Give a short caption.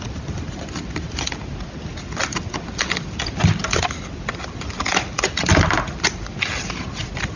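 Plastic strapping band being threaded and pulled through a woven strap piece: scattered crinkling, scraping and clicking of plastic strip on plastic strip, with a few louder rustles.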